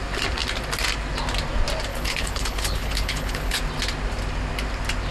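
A plastic Milo sachet crinkling and crackling in the hands as it is torn open and tipped over a bowl. The crackles come as quick, irregular clicks, thickest between about a half and five seconds in.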